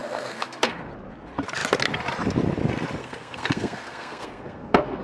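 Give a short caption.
Small hard wheels rolling over skatepark concrete, with several sharp clacks and knocks from landings and deck impacts.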